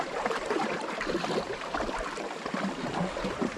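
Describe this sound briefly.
Small sea waves lapping and splashing against a rocky shoreline, an even wash of water noise broken by small irregular splashes.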